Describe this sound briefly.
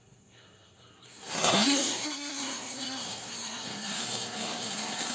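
Colour-changing butterfly firecracker going off: a faint fizz from the burning fuse.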